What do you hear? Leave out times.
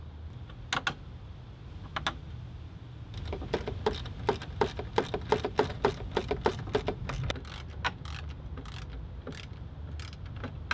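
Hand work refitting the fan shroud at the front of an E39 BMW: a few separate clicks.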